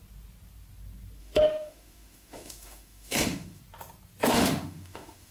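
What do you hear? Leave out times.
A silicone spatula stirring sticky clear glue with sequins in a glass bowl, making a run of soft sticky clicks.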